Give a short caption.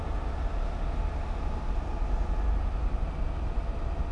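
Passenger train moving along the far platform.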